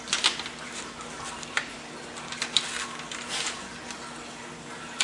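Hands working a smoked redfish on crumpled aluminium foil, pulling out its bones: scattered soft crinkles and clicks a few times over a faint steady hum.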